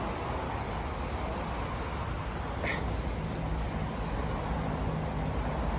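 Steady rumble of road traffic, with two short high chirps, one about two and a half seconds in and one near the end.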